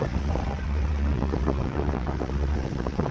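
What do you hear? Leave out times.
Wind buffeting the microphone over the steady low hum of a motorboat engine running along at pace.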